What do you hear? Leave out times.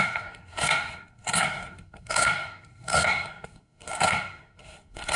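Kitchen knife slicing a red onion finely on a wooden cutting board.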